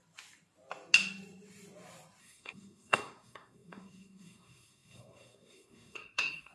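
Wooden rolling pin rolling bread dough on a silicone baking mat: a soft rubbing sound broken by several sharp clacks from the pin, some with a brief ring.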